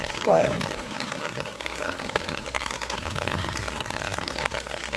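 Steady patter of rain, a crackling hiss full of fine drop ticks, with a short shout about half a second in.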